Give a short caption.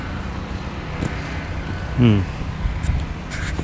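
Outdoor walking ambience: irregular low thumps of footsteps and handling on a body-worn camera over a steady low mechanical hum, with light wind on the microphone.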